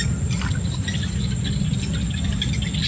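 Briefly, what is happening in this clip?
Shallow muddy water splashing and sloshing as a person works a crab trap by hand and wades through it: scattered short splashes.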